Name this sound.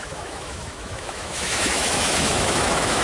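ocean waves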